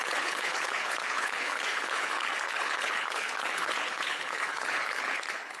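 Audience applauding, many hands clapping steadily, fading away near the end.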